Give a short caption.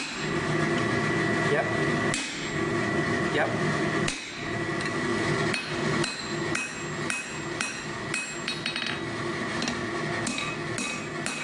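Hand hammer striking red-hot steel on an anvil while setting the nibs of wolf jaw tongs.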